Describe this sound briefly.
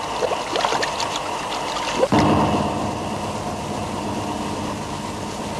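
Water gurgling and bubbling over a steady low hum.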